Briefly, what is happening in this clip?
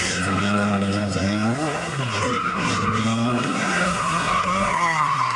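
Ford Sierra drift car sliding sideways at full throttle.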